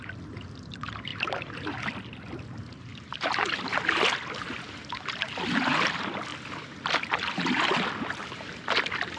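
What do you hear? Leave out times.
Stand-up paddle strokes.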